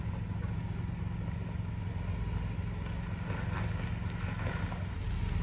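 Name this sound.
truck engine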